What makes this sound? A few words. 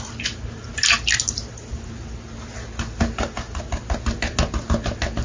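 water splashing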